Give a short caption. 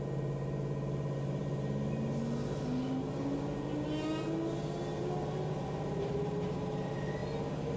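Former Hankyu electric train, heard from on board. Its motor whine falls in pitch as it slows to a stop.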